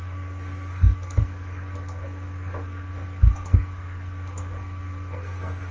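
Computer mouse clicks: two pairs of short, dull clicks, each pair about a third of a second apart, near one and three seconds in, over a steady low electrical hum.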